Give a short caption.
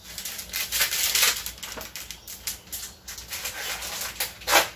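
A silicone spatula scraping thick cake batter out of a stainless steel mixing bowl into another bowl.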